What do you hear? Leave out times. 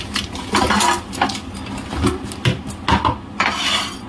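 Plastic pouch of dessert-mix powder crinkling and rustling as it is handled and its contents poured out onto a plate. There are many small clicks throughout.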